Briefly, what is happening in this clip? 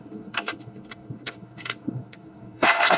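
Scattered small clicks and taps of a screwdriver and plastic and metal parts as a Dell Latitude E5410 laptop's underside is taken apart.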